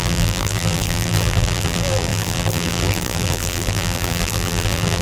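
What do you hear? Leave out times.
Steady trickling and running water from shallow rain floodwater, broken by a few short splashes.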